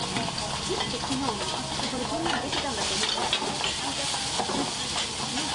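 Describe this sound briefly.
Food sizzling and frying in metal frying pans on a busy restaurant range, with frequent clinks and scrapes of utensils against the pans, over a steady low hum.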